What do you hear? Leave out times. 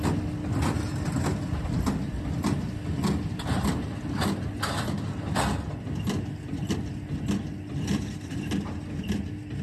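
A tractor engine runs steadily under load while pulling a loaded bale trailer.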